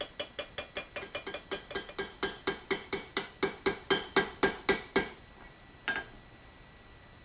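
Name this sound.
hammer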